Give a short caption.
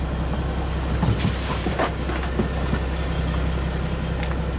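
Fishing boat's engine running steadily with a low hum, under the hiss of wind and sea, with a few short knocks on deck.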